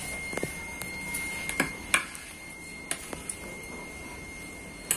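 Scattered light taps and knocks from hands handling a potted golden pothos and its stone pot, over a faint steady high whine. Near the end a fast, even run of clicks begins.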